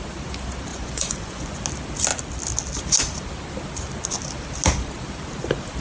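A handful of small, sharp clicks from fine-nosed pliers and masking tape being picked off a model locomotive's body shell, the loudest a little past halfway and near the end.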